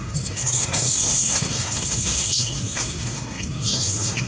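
Long-tailed macaque screaming: a run of shrill, gliding squeals for about two and a half seconds, then another short burst near the end. These are the distress screams of a young monkey squabbling with its mother over nursing.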